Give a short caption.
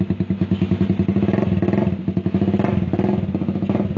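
Small single-cylinder underbone motorcycle engine idling steadily with an even beat.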